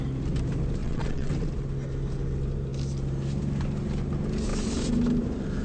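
2018 Ford Raptor's twin-turbo EcoBoost V6 heard from inside the cab, running hard at a steady note that steps up in pitch near the end as the truck is driven through a slide on the dirt. Short bursts of hiss come in about two and a half seconds in and again about four and a half seconds in.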